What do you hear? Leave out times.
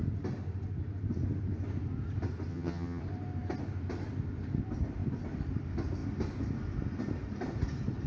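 Pakistan Railways passenger coaches rolling past at speed, their wheels clicking steadily over the rail joints.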